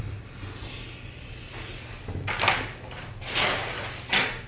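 Handling noise from a tablet being turned and held on its edge: several short scrapes and rubs of the casing against hands and the desk, in the second half.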